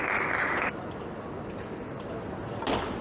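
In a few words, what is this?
applause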